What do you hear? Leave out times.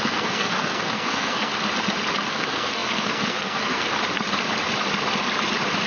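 Small stream cascading over rocks, a steady rush of water.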